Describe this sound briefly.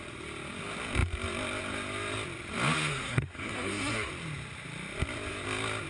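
Racing quad's engine revving hard, its pitch rising and dropping again and again as the throttle is worked, heard through a helmet-mounted camera, with knocks and clatter from the bumps.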